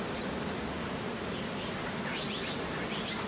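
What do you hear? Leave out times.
Outdoor field ambience.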